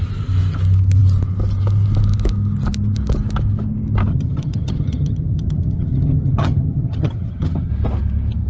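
Scattered clicks and knocks of a camera being handled and repositioned in an engine bay, over a steady low rumble.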